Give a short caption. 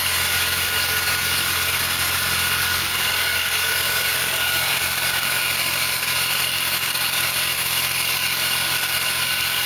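BMW Z4 M's supercharged straight-six engine idling steadily.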